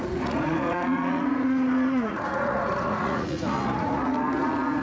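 Cattle mooing: two long, drawn-out moos, each rising at the start, held, then falling away, about a second and a half apart, with the tail of an earlier moo at the very start.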